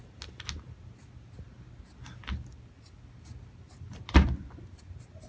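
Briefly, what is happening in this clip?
Sharpie marker tip tapping on construction paper on a wooden desk, dotting a line along a fold.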